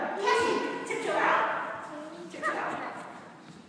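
Voices talking in a large room, not made out as words.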